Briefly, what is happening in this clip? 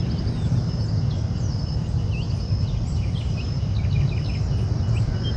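Several birds give scattered short chirps and calls. Under them runs a steady, regular high-pitched pulsing chirr, like insects, and a continuous low rumble on the microphone.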